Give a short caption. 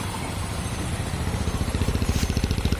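Yamaha Enticer's single-cylinder four-stroke engine running on a Honda CG125 carburettor fitted in place of the stock one.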